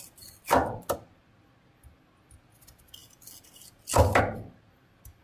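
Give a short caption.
Chef's knife slowly cutting through a bunch of raw carrot strips on a plastic cutting board. Each stroke has a crisp crunch through the carrot and ends in a knock of the blade on the board.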